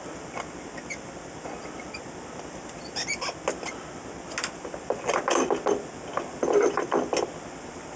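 Small clicks and scratchy scrapes of a circuit board and its parts being handled, with a few scattered ones at first and a dense run past the middle and again near the end, as an old radio's tuning capacitor is worked free of the board during desoldering.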